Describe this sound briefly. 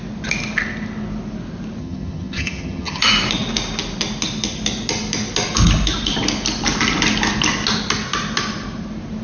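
Eggs knocked and cracked on a ceramic bowl, a handful of separate sharp knocks.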